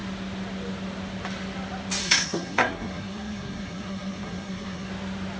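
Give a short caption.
CNC knife grinding machine running with a steady hum, with a few sharp clinks.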